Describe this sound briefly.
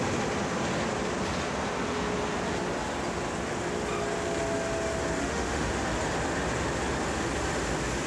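A train passing at close range, led by a maroon passenger car.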